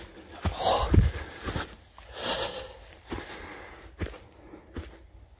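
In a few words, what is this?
footsteps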